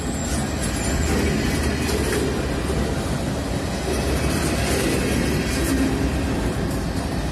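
Freight train of covered hopper grain cars rolling past close by: a steady rumble of steel wheels on the rails.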